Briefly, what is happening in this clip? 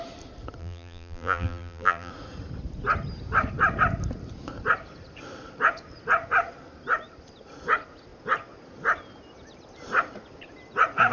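Coyote barking and yipping: clusters of sharp raspy barks, some trailing off into short falling notes.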